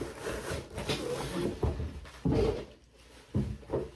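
Wool flannel baseball jersey and its paper packaging rustling and flapping as the jersey is pulled out of the box and shaken open, with a louder bump about two and a half seconds in.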